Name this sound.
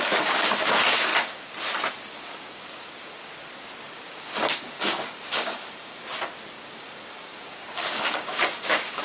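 paper bag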